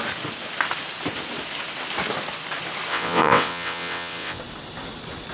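A few light knocks and clicks of a wheel and tire being fitted onto a truck rear axle's hub, with one louder knock about three and a half seconds in. Near the end a steady hiss takes over.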